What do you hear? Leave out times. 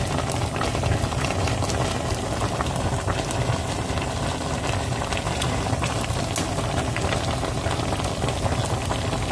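Pot of gamjatang, a spicy pork-bone and potato stew, boiling with a steady dense bubbling crackle.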